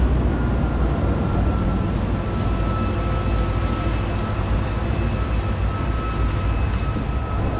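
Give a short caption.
A commuter train being sent off.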